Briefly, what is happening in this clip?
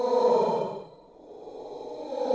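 Horror-style weeping in a woman's voice.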